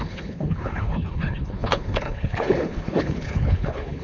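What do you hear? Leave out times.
Wind on the microphone and water noise on an open boat at sea, with the whir and a few sharp clicks of a baitcasting reel being cranked to bring in a hooked fish.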